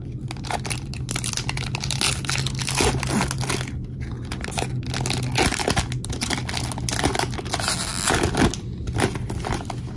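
Foil wrapper of a 1994-95 Skybox Premium basketball card pack crinkling and tearing as it is ripped open by hand. Irregular crackling, loudest about five and a half and eight and a half seconds in.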